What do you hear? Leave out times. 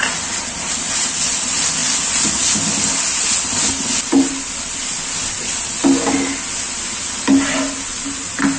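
Grated coconut being stirred into bubbling jaggery syrup in a non-stick frying pan with a wooden spatula: a steady sizzle.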